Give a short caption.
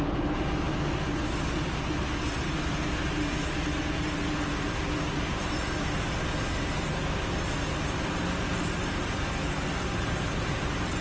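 Loud, steady drone of running engine-room machinery on a ship, dense and unbroken with a few steady hum tones.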